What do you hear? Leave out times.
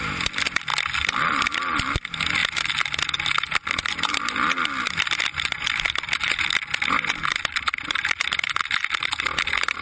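Motocross bike engine heard from on board while riding, its pitch rising and falling repeatedly through the throttle, under a steady rush of wind noise.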